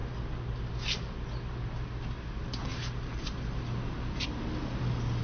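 A vehicle engine running steadily with a low hum, with about five brief, sharp high-pitched ticks scattered through it.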